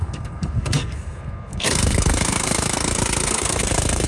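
A handheld cordless power tool runs against a seized, rusted suspension nut in one loud burst of about three seconds, starting just under two seconds in, with a fast rattle.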